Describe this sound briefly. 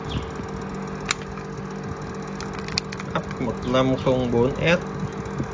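Steady machine hum of running workbench equipment.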